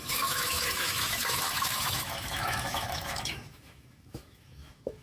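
Water splashing and running as soaked yellow peas are washed by hand in a steel bowl, for about three seconds before it stops. A few faint crackles follow near the end, from a wood fire in a clay stove.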